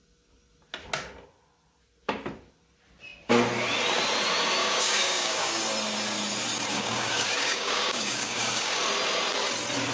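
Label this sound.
table saw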